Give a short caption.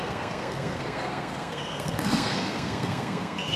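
Basketball game sounds: sneakers squeaking in short, high chirps, a basketball thumping on the floor now and then, and a crowd chattering.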